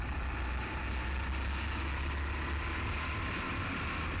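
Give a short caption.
A racing kart's engine running hard at close range, its whine climbing slowly in pitch along the straights, over a heavy low rumble.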